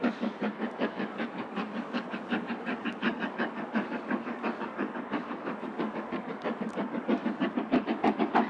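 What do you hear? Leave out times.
Steam locomotive's exhaust beats as it pulls away under power.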